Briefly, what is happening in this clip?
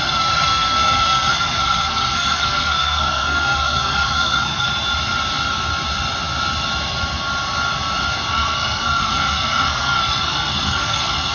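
Avro Vulcan XM655's Rolls-Royce Olympus turbojet engines running steadily on a ground run, a high whine over a rushing roar.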